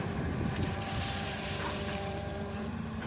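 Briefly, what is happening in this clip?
Hitachi long-reach excavator's diesel engine running steadily under hydraulic load as it digs and swings mud.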